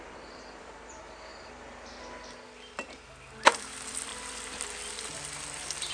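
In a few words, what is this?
frying pan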